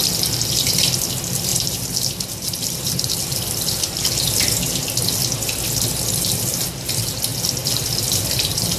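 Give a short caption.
Spray from a pull-down sink faucet running steadily onto rubber-gloved hands and splashing into a stainless steel sink as something is rinsed under it, with a steady low hum underneath.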